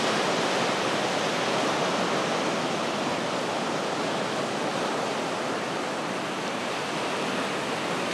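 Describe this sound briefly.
Ocean surf breaking and washing up a beach at low tide: a continuous rush of water that swells a little now and then.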